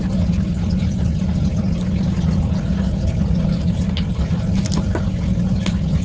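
Steady low room hum with a few light, sharp plastic clicks in the second half as fineliner pens are capped and uncapped.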